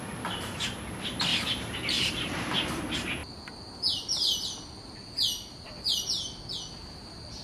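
Asian glossy starlings calling: short chattering calls over a steady noisy background, then, after a cut about three seconds in, a run of short, sharp whistles that sweep downward, over a steady high-pitched drone.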